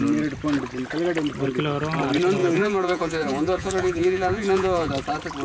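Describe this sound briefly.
Speech: a man talking, most likely in Kannada, which the recogniser did not write down.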